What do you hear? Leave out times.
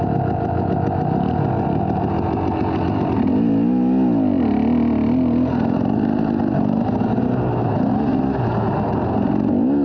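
Dirt bike engine under way, revving up and dropping back several times as the throttle is worked.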